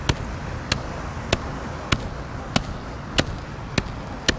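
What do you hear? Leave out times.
Flat-headed shovel blade slapping a pile of loose beach sand to pack it down.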